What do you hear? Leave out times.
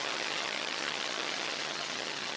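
Rushing mountain stream.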